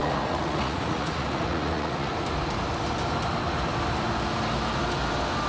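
Mercedes-Benz Actros tractor-trailer driving by at low speed, its OM 471 straight-six diesel running with tyre noise, steady throughout.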